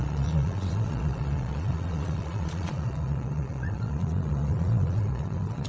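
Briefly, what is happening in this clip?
Car interior noise while driving: a steady low rumble of engine and tyres on the road, heard from inside the cabin.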